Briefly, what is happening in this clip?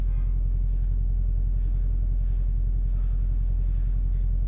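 Diesel engine of a New Routemaster hybrid double-decker bus running steadily while the bus stands still. It is a loud, low, even throb heard from inside the bus.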